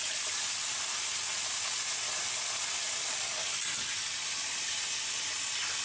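Bathroom sink faucet running in a steady stream, the water splashing over hands being washed under it and into the basin.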